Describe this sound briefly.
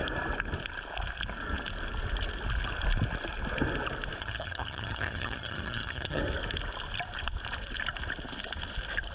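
Muffled rushing and gurgling of water picked up by a camera held underwater while snorkeling, a steady noise with slow swells in loudness.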